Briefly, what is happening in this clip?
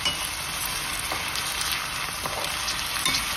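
Shrimp, garlic and bacon sizzling in olive oil in a frying pan, stirred with a wooden spatula that gives occasional sharp taps and clicks against the pan.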